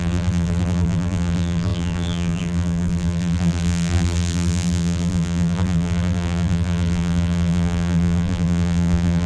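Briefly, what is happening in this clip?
A vehicle's engine running steadily while driving, a continuous low hum with road noise and no change in pace.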